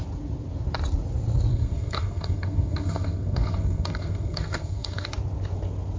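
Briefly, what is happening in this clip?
Light, irregular clicks and taps from a plastic bottle and cup being handled, over a steady low rumble.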